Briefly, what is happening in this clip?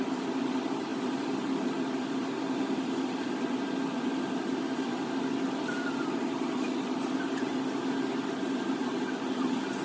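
A steady low mechanical hum, with a few faint short chirps over it.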